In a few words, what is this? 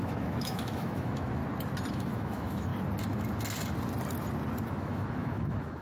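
vehicle engine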